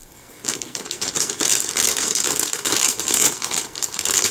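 Clear plastic polybag crinkling as a bag of white plastic model-kit runners is lifted and handled. The crinkling starts about half a second in and goes on continuously.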